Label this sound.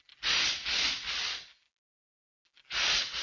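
hiss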